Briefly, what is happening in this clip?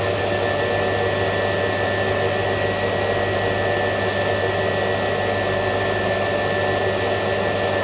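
Hotpoint front-loading washing machine running: a steady whir with a faint high whine and a low hum.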